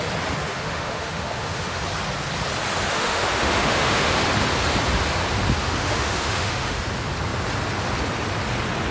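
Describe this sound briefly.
Small, calm waves breaking and washing up a sandy beach.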